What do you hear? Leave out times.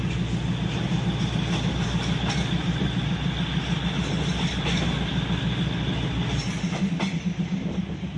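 Passenger train running, heard from on board: steady rumble of the wheels on the rails with faint clicks.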